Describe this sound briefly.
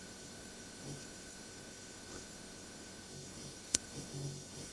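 Steady electrical hum and hiss from the recording, with a faint high whine and a few scattered faint clicks.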